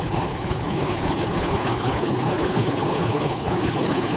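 Electric suburban trains passing at close range: a steady running noise of wheels on the rails, with no pauses or separate knocks standing out.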